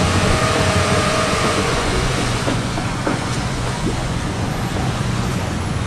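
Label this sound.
traffic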